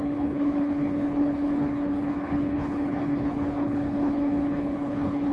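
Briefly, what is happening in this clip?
Running sound inside a JR E231-series electric train at speed: a steady electric traction-motor whine with its pitch creeping slightly upward, over the rumble of wheels on rail.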